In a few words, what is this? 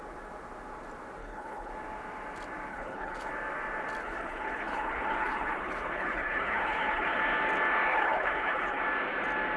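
jet engine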